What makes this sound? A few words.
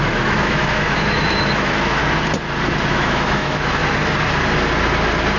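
truck engine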